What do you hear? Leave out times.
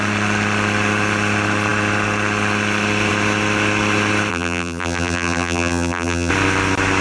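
Gyrocopter's Subaru EA-81 flat-four engine driving its propeller through an NSI reduction gearbox in flight: a steady drone with air rushing past.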